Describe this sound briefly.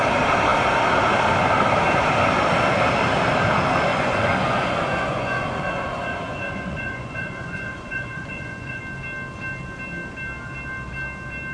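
Railroad crossing warning bells ringing steadily while a train passes through the crossing.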